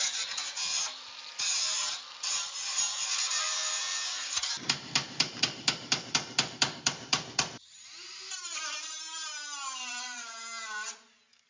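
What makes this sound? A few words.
angle grinder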